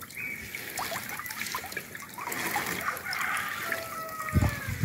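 Water trickling and dripping off a wet fish net held up over a fish cage, with small scattered ticks and splashes. Low handling thumps near the end.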